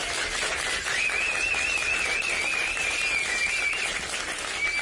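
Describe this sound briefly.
Crowd applauding with a long wavering whistle from someone in the audience.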